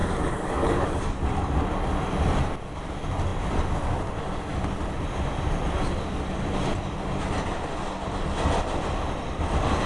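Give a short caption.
Inside an R142 subway car in motion: a steady rumble of wheels on track, with a low, even hum running under it.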